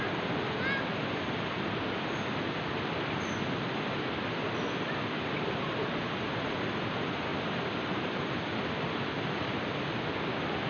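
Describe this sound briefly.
Steady rushing of river water.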